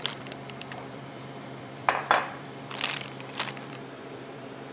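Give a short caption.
Plastic piping bag crinkling as it is handled, with light clicks.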